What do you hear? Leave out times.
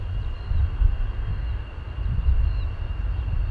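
F-16 jet engine heard from far off at low power on its landing roll-out: a steady high whine, sinking slightly in pitch, over a gusty low rumble. Small birds chirp throughout.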